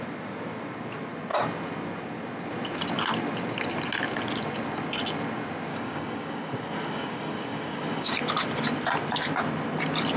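Wire whisk stirring a damp, crumbly rice- and wheat-flour mix in a stainless steel bowl, its wires scraping and ticking against the metal in two bouts with a pause midway. A single sharp knock comes about one and a half seconds in.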